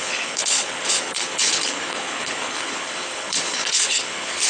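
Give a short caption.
Irregular light clicks and taps as a kitten bats a small toy about on a wooden floor.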